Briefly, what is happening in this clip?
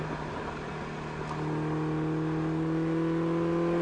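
Modified Mazda MX-5 NB 1.6 four-cylinder engine heard through its aftermarket sports exhaust, recorded at the rear of the car.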